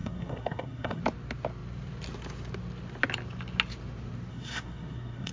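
Small plastic clicks and taps as blade fuses are handled and pushed back into a motorcycle's fuse box, a few of them sharper than the rest, over a steady low hum.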